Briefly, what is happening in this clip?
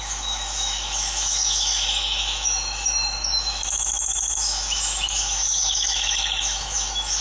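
Summer field ambience: small birds singing and chirping with high whistled notes, and insects calling, over a steady low hum.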